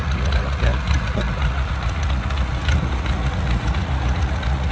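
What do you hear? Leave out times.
Massey Ferguson 185 tractor's four-cylinder Perkins diesel running steadily under load as it pulls a trailer of rice sacks through mud up a bank, with its mismatched front-drive axle giving little help.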